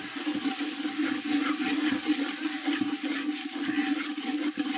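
Onion, tomato and green-chilli masala sizzling in hot oil in an aluminium pot as a metal ladle stirs it: a dense crackling hiss over a steady low hum. It opens with a sharp knock of the ladle.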